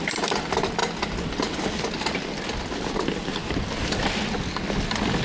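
Mountain bikes rolling down a dirt trail: a steady rumble of tyres on the ground with scattered clicks and rattles from the bikes, most of them in a cluster about half a second in.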